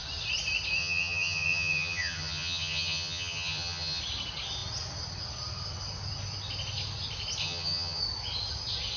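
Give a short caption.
Steady outdoor insect chorus, a continuous high buzz with flickering pulses.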